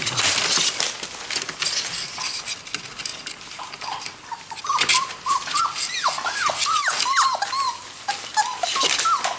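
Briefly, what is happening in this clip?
Four-week-old whippet puppies whining and whimpering in short, high, wavering cries, in three spells with pauses between, because they are hungry. Newspaper bedding rustles under their paws throughout.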